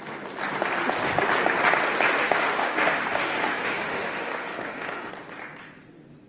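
Congregation applauding, building up over the first two seconds and dying away about six seconds in.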